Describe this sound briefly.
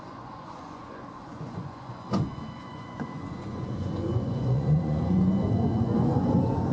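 Ganz tram heard from inside the car.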